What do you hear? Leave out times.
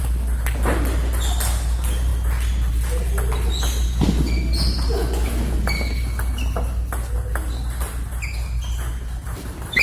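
Table tennis rally: a plastic ball clicking off the paddles and pinging on the tabletop in quick, irregular succession.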